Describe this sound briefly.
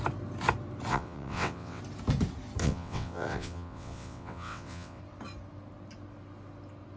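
Kitchen knife chopping celery on a wooden cutting board.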